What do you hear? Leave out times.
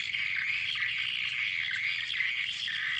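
Swiftlet calls: a dense, unbroken chatter of rapid high chirps and twitters. This is the swiftlet lure sound played to draw the birds to a nest house.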